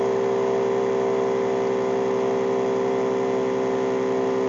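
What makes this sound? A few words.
sprayer pump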